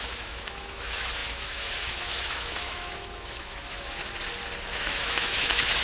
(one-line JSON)
{"title": "path of seasons, vineyard, piramida - walk through overgrown footpath with unfolded scroll book", "date": "2014-06-01 18:46:00", "description": "long strips of paper over high grass ... and, unfortunately, broken snail", "latitude": "46.57", "longitude": "15.65", "altitude": "330", "timezone": "Europe/Ljubljana"}